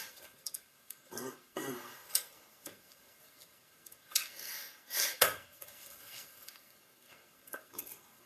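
Handling noise as a plastic 120 mm Be quiet Pure Wings 2 fan is pressed onto the aluminium fins of a low-profile CPU cooler and its wire clips are bent into place: a few short scrapes and clicks, the sharpest about two thirds of the way through.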